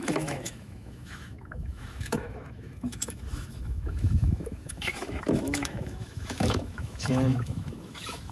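Sharp knocks and thuds, about five in all and the loudest a little after five seconds in, as rockfish held in a metal lip gripper are moved from a boat's fish box and dropped into a plastic cooler, over a low rumble.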